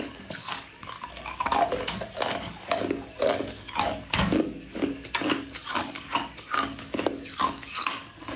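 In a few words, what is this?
ice chewing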